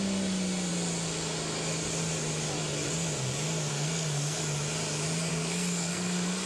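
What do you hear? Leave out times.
Hot Farm class pulling tractor, a modified Case IH with a turbocharged diesel, at full throttle pulling a weight-transfer sled.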